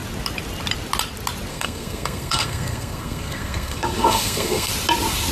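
A few sharp clicks as a spoon knocks ground masala paste out of a bowl into the pot. From about three and a half seconds in, a wooden spatula stirs and scrapes in a clay cooking pot, over the sizzle of shallots and curry leaves frying in coconut oil.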